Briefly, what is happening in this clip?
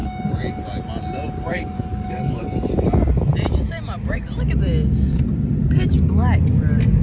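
Road and engine noise inside a moving car's cabin, a steady low rumble.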